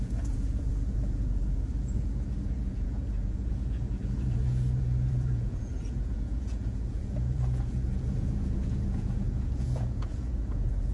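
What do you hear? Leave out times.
Chevrolet Silverado pickup's engine running at low revs as the truck crawls along a rough trail, a steady low rumble that swells and eases, with brief clicks now and then.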